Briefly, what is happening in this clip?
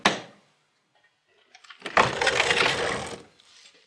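Four quick knocks on a wooden door.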